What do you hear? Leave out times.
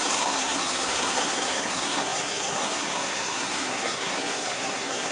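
Scania G400 tractor unit's diesel engine idling steadily, with a few light clicks and knocks.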